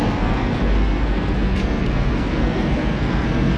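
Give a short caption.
Steady, loud, low rumbling street noise of an outdoor city walk.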